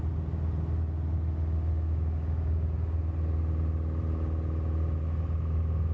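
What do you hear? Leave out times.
Single-engine light aircraft's piston engine and propeller running at takeoff power as it rolls down the runway and climbs away, heard from inside the cabin as a loud steady drone.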